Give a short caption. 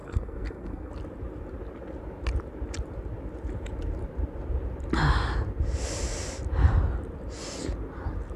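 Close-miked chewing of a puri-and-curry meal: a steady run of small, sharp, wet mouth clicks.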